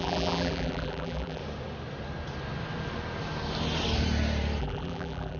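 Street traffic: a steady low engine rumble, with two vehicles passing, one about half a second in and another about three and a half to four and a half seconds in.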